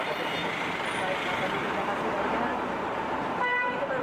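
Busy market ambience: a steady wash of indistinct voices and traffic noise, with one short horn toot near the end.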